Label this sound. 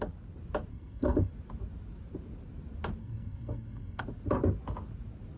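clicks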